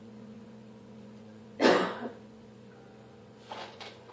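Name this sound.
cough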